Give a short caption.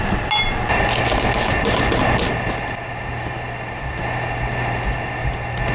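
A foam paint dauber dabbed rapidly against a plastic transparency stencil.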